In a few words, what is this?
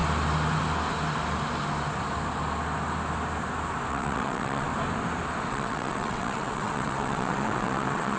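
engine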